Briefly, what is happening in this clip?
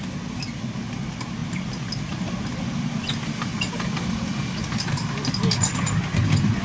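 Riding on a 7¼-inch gauge miniature railway train: the carriages' wheels rumble on the rails and the locomotive's engine runs.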